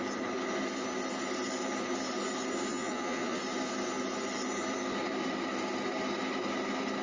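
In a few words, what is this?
power sander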